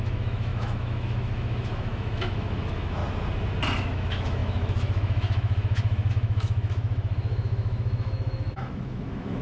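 A loud, steady low mechanical hum, with scattered clicks over it. The hum drops off about eight and a half seconds in and gives way to a weaker hum, with a few faint, evenly spaced high beeps near the end.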